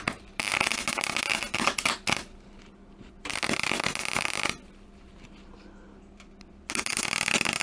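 Gasless flux-core MIG welder arcing on thin car-body sheet steel in three crackling bursts of one to two seconds each, with a few spits before the first. The settings are not right yet: the welder has just turned the wire speed down and thinks it may now be too slow.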